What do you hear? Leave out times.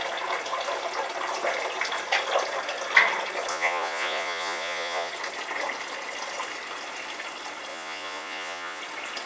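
Liquid running steadily from a tap into a stainless steel brewing pot, with a few light clicks.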